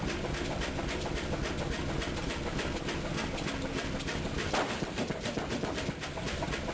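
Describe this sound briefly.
1924 Chicago Pneumatic 50 hp horizontal diesel engine running at a steady speed, with an even, rapid rhythmic clatter.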